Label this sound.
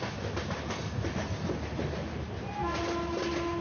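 train horn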